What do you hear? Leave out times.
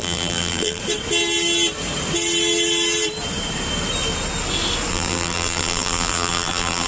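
Street traffic running steadily.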